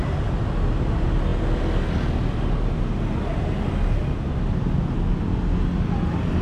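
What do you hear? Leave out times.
Steady city road traffic noise: a continuous low din of passing vehicles.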